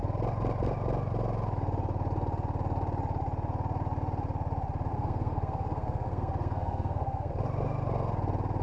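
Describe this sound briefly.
Yamaha Sniper 155 underbone motorcycle's single-cylinder four-stroke engine running steadily while it is ridden over a rough dirt trail.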